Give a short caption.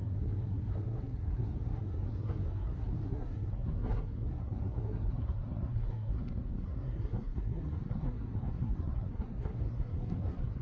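Honda Africa Twin's parallel-twin engine running steadily while riding.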